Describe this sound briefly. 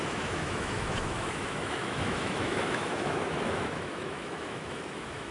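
Sea waves breaking and washing over shoreline rocks.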